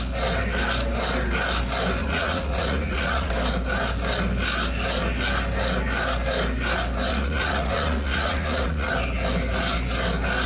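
A spoon stirring thickening ground-kamut porridge in a stainless-steel pot, scraping rhythmically against the pot at about three strokes a second.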